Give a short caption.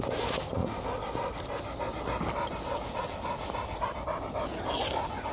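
A dog panting in a quick, steady rhythm.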